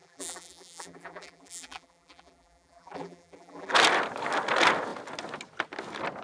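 Stiff film sail of a small trimaran rustling and crackling as it is handled and hoisted, briefly about half a second in and then loudly for about three seconds in the second half, with a few sharp clicks of rigging in between.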